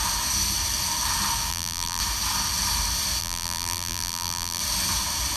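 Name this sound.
chain hoist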